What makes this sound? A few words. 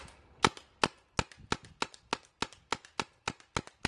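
paintball gun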